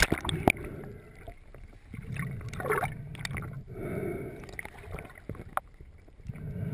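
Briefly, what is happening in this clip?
Water splashing and sloshing around a small boat, with irregular knocks and splashes.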